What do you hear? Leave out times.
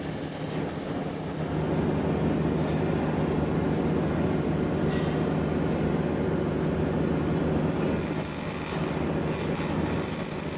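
Electric arc welding on a steel truck frame: a steady, dense crackle with a low hum running underneath.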